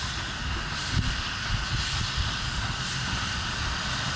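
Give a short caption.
LNER D49 three-cylinder 4-4-0 steam locomotive 'Morayshire' approaching with a passenger train. Its exhaust beats grow steadily louder as it nears.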